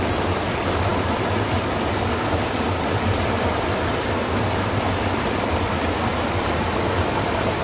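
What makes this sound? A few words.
stream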